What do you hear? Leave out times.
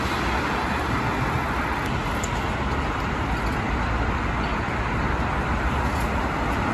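Train running: a steady, unbroken rumble with no pauses.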